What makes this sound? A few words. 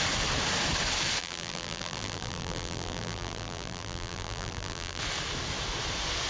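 ocean waves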